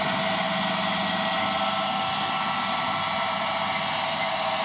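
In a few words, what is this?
tractor engine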